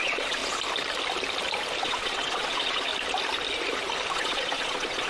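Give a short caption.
Steady sound of flowing, trickling water, even and unbroken.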